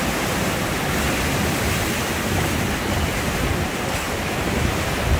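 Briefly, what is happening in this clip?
Sea surf washing and breaking over basalt rock ledges in a steady wash, with wind gusting on the microphone.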